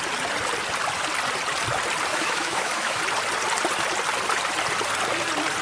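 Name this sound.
stream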